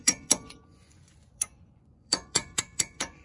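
Hammer tapping a tool held against the edge of a wheel hub's metal center cap, working its lip up so it can be pried off. The taps are sharp metallic clinks with a short ring: four quick ones, a single one, then five more in a row.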